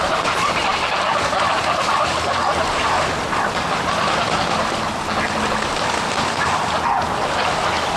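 Ducks quacking in a continual overlapping chatter, a group of calls one after another without a break.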